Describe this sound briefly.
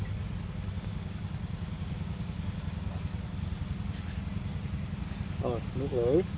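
A small engine runs steadily with a low throb.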